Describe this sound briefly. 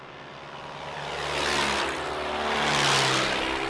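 Single-engine propeller bush plane making a low fly-by.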